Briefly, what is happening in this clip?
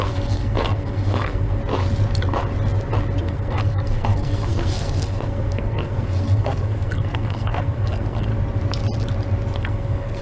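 Close-up mouth sounds of a person eating: chewing with scattered crisp crunches and bites.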